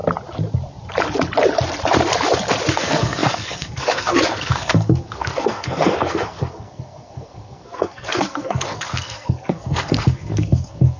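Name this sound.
water splash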